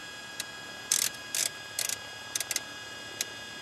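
Small plastic clicks from a Garmin GNS 430's rotary knob and push buttons as a waypoint identifier is dialed in, coming singly and in quick little clusters. Under them runs a faint steady high whine.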